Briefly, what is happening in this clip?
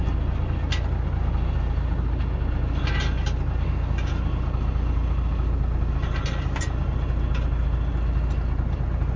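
A small fishing boat's engine running steadily under way while longline gear is being set.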